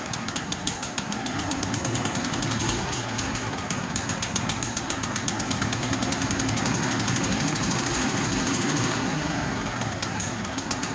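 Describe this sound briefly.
The replacement petrol engine on a 1963 Bolens Husky 600 lawn tractor runs fast and rough on old fuel and an old spark plug.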